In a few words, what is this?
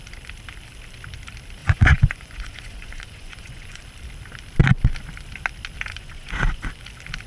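water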